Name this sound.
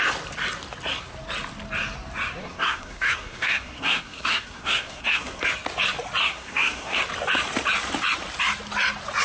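dog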